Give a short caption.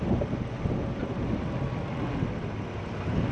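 Vehicle engine running at low speed as it drives slowly over dirt, a steady low hum.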